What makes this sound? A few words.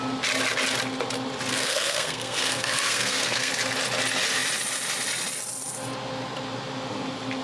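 coins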